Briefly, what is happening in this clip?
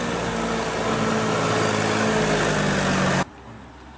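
A tractor engine running as the tractor drives along the road pulling a large farm machine, growing slowly louder as it comes closer. The sound starts and stops abruptly.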